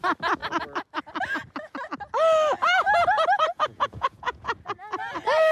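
High-pitched voices talking in short bursts, with many short sharp clicks or crackles between them.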